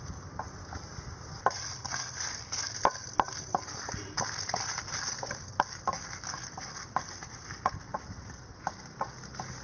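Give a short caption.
Whole spices (coriander seeds, peppercorns, dried red chillies and others) dry-roasting in an aluminium pan and stirred with a wooden spatula.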